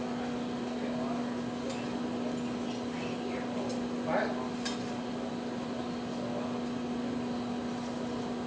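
Steady low hum throughout, with a few light metallic clinks as iron and tongs are worked in the coal fire of a blacksmith's forge. A short sound that bends in pitch, the loudest moment, comes about halfway through.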